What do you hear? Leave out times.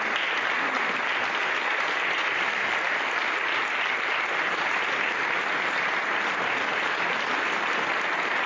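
A large audience applauding, loud and sustained.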